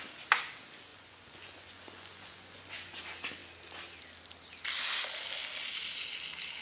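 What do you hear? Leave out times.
Hot molten matsuyani pitch (pine rosin, plaster and oil) poured into a thick steel bowl, sizzling and hissing.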